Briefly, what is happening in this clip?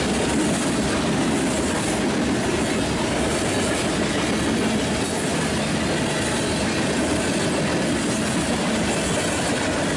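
Freight train of covered hopper cars rolling past at about 48 mph: the loud, steady sound of steel wheels running on the rails.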